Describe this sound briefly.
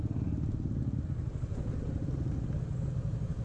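Motorcycle engine running steadily at low speed while the bike is ridden slowly, heard close up from a camera mounted on the bike itself.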